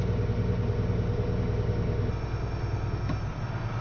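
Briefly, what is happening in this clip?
John Deere tractor's diesel engine running, heard from inside the cab.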